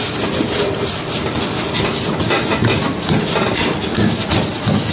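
Hands pressing and patting a round of soft bread dough into a metal baking tray dusted with bran: faint soft handling, with about five light taps in the second half.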